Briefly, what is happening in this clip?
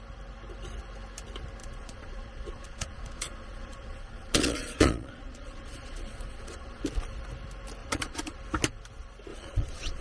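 Irregular clicks, clacks and knocks from handling a mametan anka, a charcoal-briquette foot warmer: its orange plastic case is opened and snapped shut, and metal tongs clack as a lit briquette is set into the insulated tray. A faint steady hum runs underneath.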